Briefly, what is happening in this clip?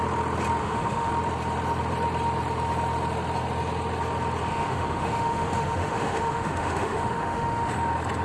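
Swaraj 744 tractor's three-cylinder diesel engine running steadily under load in low gear, driving a Shaktiman rotavator that is churning the soil. A steady high whine sits over the engine.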